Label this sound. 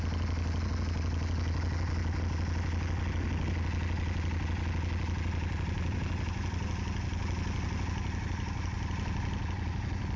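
motorcycle engine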